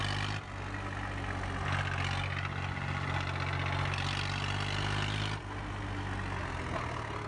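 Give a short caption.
Farm tractor's diesel engine running steadily while the tractor drives along, heard from on board.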